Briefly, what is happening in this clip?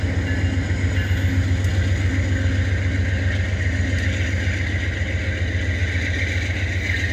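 VIA Rail passenger train, a GE P42 diesel locomotive hauling nine passenger cars, rolling past.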